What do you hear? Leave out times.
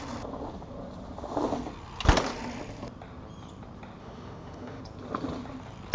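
Mountain bike riding over a leaf-covered dirt trail: tyres rolling through dry leaves and dirt, with four sharp clattering knocks as the bike hits bumps.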